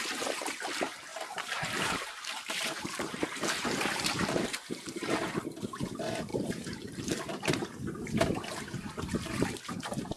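Choppy sea water sloshing and slapping against the hull and bamboo outrigger of a small outrigger fishing boat, in uneven surges with irregular splashes.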